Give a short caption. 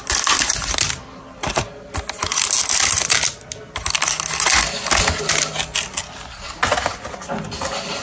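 Foil Yu-Gi-Oh booster pack wrappers being handled and torn open.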